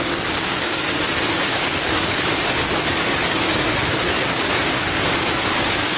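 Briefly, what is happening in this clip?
Loud, steady hiss of compressed air from a long-nozzle blow gun, blowing out the open intake ports of a Nissan Livina engine with the intake manifold removed.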